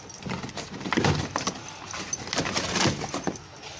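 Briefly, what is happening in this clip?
A dog tearing at a cardboard box: irregular bouts of cardboard ripping, rustling and flapping with short pauses between.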